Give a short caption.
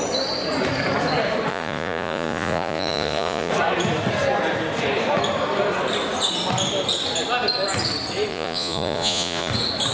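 A basketball bouncing on a hardwood gym floor during play, with sharp knocks throughout, over a steady hubbub of voices from players and spectators in a large, echoing gymnasium.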